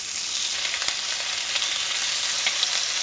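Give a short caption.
Sliced mushrooms and onion sizzling steadily in an oiled frying pan. After a short break with a clink, bacon strips sizzle more loudly in a rectangular egg pan.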